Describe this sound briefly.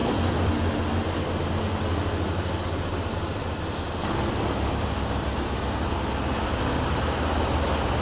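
Truck engine running under way with steady road and wind noise, heard from inside the cab while driving.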